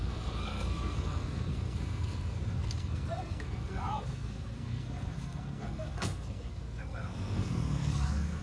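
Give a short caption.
Road traffic.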